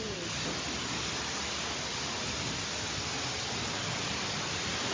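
High-pressure spray wand at a self-serve car wash, jetting water against the side of an SUV: a continuous, steady hiss of spray.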